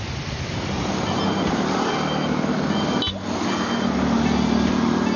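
Road traffic with car engines running close by. The sound changes abruptly a little past halfway, after which a steady low engine hum is louder.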